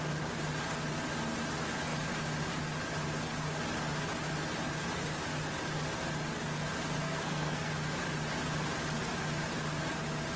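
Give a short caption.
A 300-bar high-pressure washer unit running steadily: a motor-driven pump hums under the hiss of the water jet blasting the tunnel wall.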